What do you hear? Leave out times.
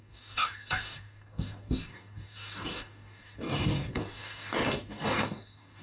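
Sharpening stones and their metal dual stone holder knocking and rubbing as the holder is handled.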